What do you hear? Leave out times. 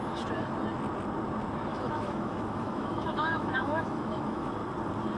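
Steady road and engine noise inside a moving car's cabin at main-road speed, recorded by a dashcam. Faint voices murmur a few times.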